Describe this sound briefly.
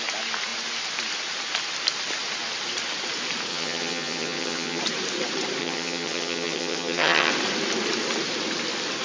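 Light rain falling.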